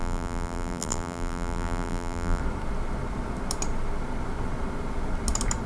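Computer mouse clicking in a quiet room: single clicks about a second in and near four seconds, then a quick double click near the end, the double click that ends a wire being drawn in the schematic editor.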